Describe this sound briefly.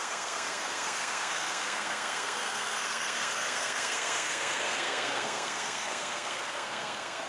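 Traffic noise of cars driving through an intersection, heard from a stopped car.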